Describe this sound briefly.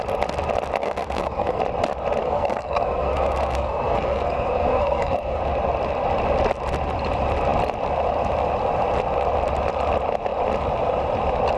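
Steady rush of wind and road noise from a vehicle moving down a mountain road, with wind buffeting the microphone as a low, fluttering rumble.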